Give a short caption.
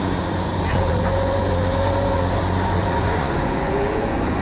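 Caterpillar 336E excavator's six-cylinder C9.3 diesel running under hydraulic load as the bucket and boom are worked and the upper structure swings.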